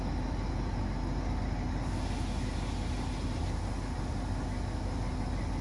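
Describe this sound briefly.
FS D.345 diesel locomotive idling while standing, a steady low engine hum.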